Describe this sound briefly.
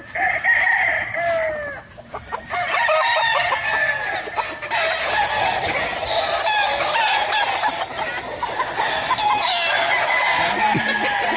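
Many gamecocks crowing one after another and over each other, with some clucking, broken by a few short lulls.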